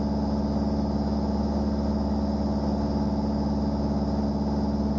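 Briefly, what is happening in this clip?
Single-engine light aircraft's piston engine and propeller running steadily in flight, holding one constant pitch.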